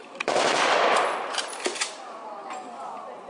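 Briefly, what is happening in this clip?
Blank-fire gunshots from WW2-era rifles and a machine gun in a mock battle.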